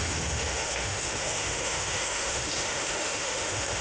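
Batter-coated flower fritters frying in a little oil in a frying pan: a steady sizzling hiss with a few small pops.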